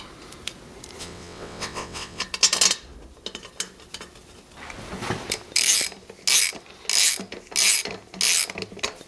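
Hand ratchet clicking in even strokes, about one and a half a second from about five and a half seconds in, running down the bolts on a cast-aluminum manifold of an Isuzu 4BD1T diesel. Before that, scattered light metal clicks and clinks as the manifold and bolts are handled.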